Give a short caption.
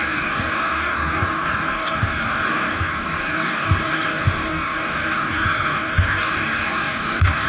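Chairlift terminal machinery running with a steady hum and scattered clicks.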